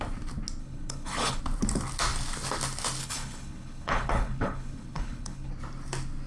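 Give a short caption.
Trading cards and hard plastic card holders being handled and set down on a glass counter: scattered clicks and taps with intermittent crinkling of plastic, a few sharper clicks standing out.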